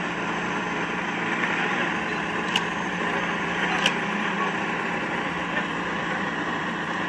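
Car-meet video soundtrack, a steady bed of street noise and car engines running, played back from a phone. Two sharp clicks come about two and a half and three and a half seconds in. The playback sound cuts off abruptly near the end as the audio output is switched over to the monitor.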